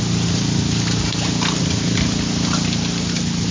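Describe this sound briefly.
A steady, low motor drone runs throughout, with several sharp clicks and taps as fishing tackle is handled.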